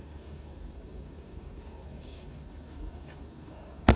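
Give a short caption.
Underwater star mine fireworks: a few crackles of fading stars, a lull with a steady high hiss.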